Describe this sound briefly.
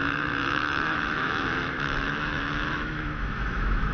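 Motocross bikes on the starting gate idling and blipping their throttles.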